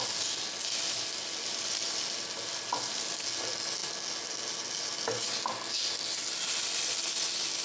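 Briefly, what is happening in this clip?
Climbing perch frying in hot oil in a nonstick kadai, sizzling steadily as the fish are lifted out one by one with a wooden spatula.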